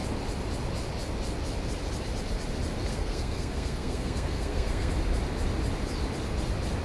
Waves and cicadas, In the woods, The weather is very hot